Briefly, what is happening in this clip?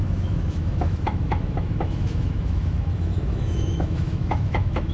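Steel meat cleaver chopping cooked meat on a thick wooden chopping block, in quick runs of sharp knocks with short pauses between, over a steady low rumble of street traffic.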